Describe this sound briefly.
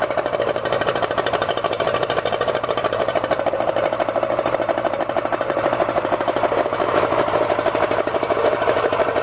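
Yamaha 70 HP two-stroke three-cylinder outboard engine running steadily at idle with its cowling off, with no revving.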